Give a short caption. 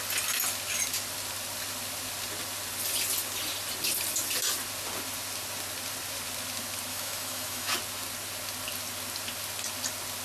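Soba noodles, onions and meat sizzling steadily in a hot frying pan.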